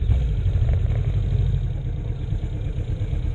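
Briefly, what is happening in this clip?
1981 Yamaha XS400 parallel-twin motorcycle engine ticking over at a stop.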